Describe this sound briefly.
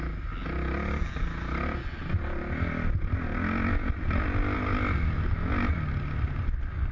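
Dirt bike engine heard from on board, revving up and easing off again and again while riding, with low wind rumble on the microphone.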